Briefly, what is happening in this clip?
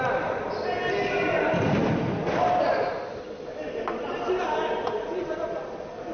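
Live sound of an indoor futsal match in a reverberant sports hall: players' voices calling out.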